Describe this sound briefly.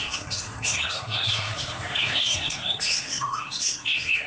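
Budgerigars chattering: a continuous run of short, rapid, high chirps and warbling squawks.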